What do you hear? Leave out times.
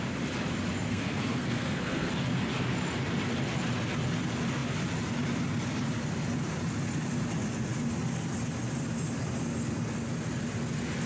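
Freight train of railway tank wagons rolling past close by, its wagon wheels running steadily on the rails.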